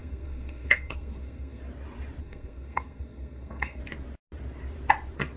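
Newborn baby hiccupping: a series of short, sharp hiccup clicks, about five of them at roughly one-second intervals, over a low room hum.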